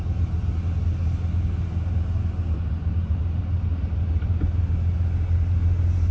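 Retrofitted power rear window blind in a BMW F10 running up across the rear glass, with a steady low hum throughout.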